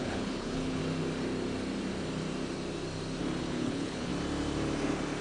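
Electric orbital buffer with a microfiber bonnet running steadily against a refrigerator door, buffing off dried carnauba wax.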